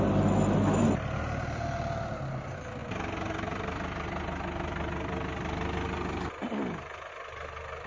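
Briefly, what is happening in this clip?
A tractor engine running steadily. Its loudness and tone jump abruptly several times.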